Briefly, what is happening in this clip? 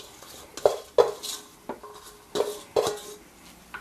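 Irregular clinks and knocks of a bowl and gloved hand against a stainless steel tray as spiced onion rings are tipped out over cubes of pork, a few of the knocks ringing briefly in the metal.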